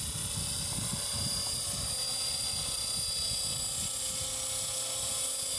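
Radio-controlled model helicopter with a four-blade main rotor flying at about 1400 rpm head speed: a steady high whine from the drive over the rotor's uneven low rumble.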